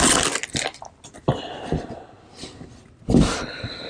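Foil wrapper of a 2019 Topps Chrome trading-card pack crinkling as it is torn open, loudest in the first second, then quieter rustles of the cards being handled and a short scrape near the end.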